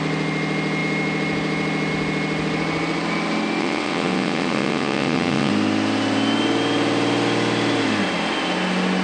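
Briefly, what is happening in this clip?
6.7-litre Cummins inline-six turbo diesel running under load on a chassis dyno, with a faint turbo whistle over the engine note.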